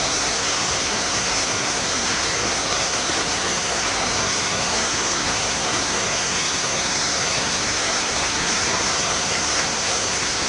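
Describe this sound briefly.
Steady hiss of a Boeing 787-8 flight deck as the airliner taxis onto the runway and lines up with its engines at idle, with faint steady whine tones running through it.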